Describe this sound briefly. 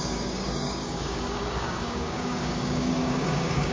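Cat 330 hydraulic excavator's diesel engine running steadily while the machine works, lifting a bucket of soil.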